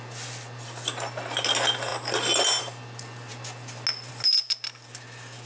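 Handling a Carter mechanical fuel pump's aluminium casting at a bench vise: rustling, then two sharp metal clinks with a brief ringing about four seconds in.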